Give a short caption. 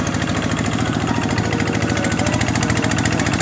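Two-wheel hand tractor's single-cylinder diesel engine running steadily as the tractor ploughs a flooded rice paddy on its steel cage wheels, growing slightly louder as it comes closer.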